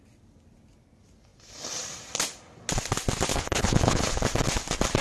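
A short hiss of a burning fuse, then a large 2-inch chitput firecracker goes off about two and a half seconds in as a fast, dense string of crackling pops lasting the last two and a half seconds.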